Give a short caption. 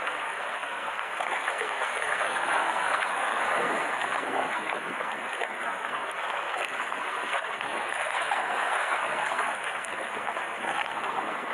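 Small sea waves washing and lapping against a rocky shore: a steady rushing, splashing wash.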